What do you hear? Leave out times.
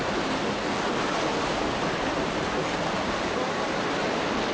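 Steady rush of breaking waves and churning water in rough seas.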